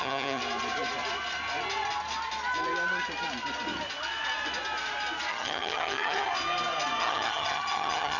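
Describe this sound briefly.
Crowd of spectators shouting and cheering, many voices overlapping continuously.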